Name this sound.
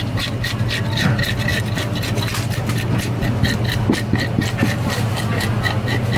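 fish scaler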